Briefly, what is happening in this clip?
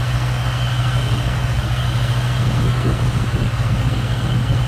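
Diesel excavator engine running steadily as it works in mud.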